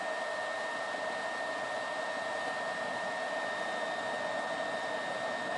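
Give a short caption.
BioLite camp stove's built-in fan, powered by its thermoelectric generator, blowing a steady stream of air into the fire of a burning oil-soaked cotton pad, with a steady whine over the rush of air.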